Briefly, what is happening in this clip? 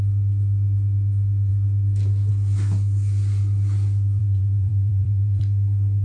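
Steady low electrical hum from a running homemade induction-coil heater and its power supply, on one pitch with faint higher overtones.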